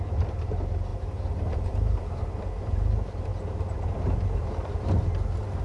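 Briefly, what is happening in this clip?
Open safari vehicle driving slowly on a dirt track.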